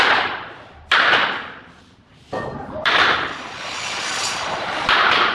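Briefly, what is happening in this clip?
Flooring planks being laid and knocked into place: a series of sharp knocks and thuds, about six, each trailing off.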